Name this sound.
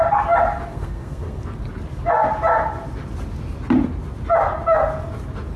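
dog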